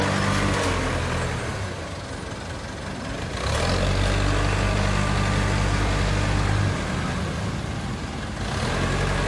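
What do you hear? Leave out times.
JCB 3CX backhoe loader's diesel engine working under load.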